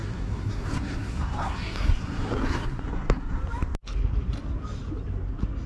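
Honda X4 motorcycle's inline-four engine idling at standstill, a steady low rumble, with faint voices in the background. The sound drops out for an instant about four seconds in.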